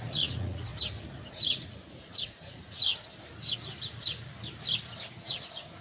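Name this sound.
bird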